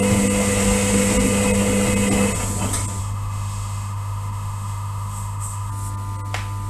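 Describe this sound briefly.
Indesit front-loading washing machine in its wash phase: the drum motor hums as the towels tumble and slosh in sudsy water.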